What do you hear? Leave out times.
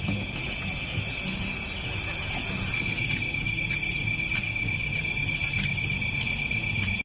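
Crickets chirring in a steady high-pitched night chorus.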